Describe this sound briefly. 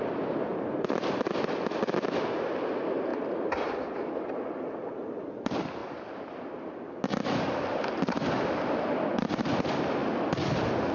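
Aerial fireworks display: a continuous wash of bursting and crackling with many sharp bangs over it.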